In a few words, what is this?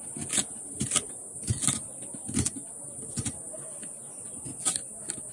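boti blade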